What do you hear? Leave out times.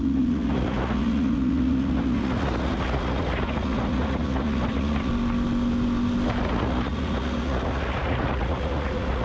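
Yamaha Lander 250's single-cylinder engine running while riding, under heavy wind noise on the microphone.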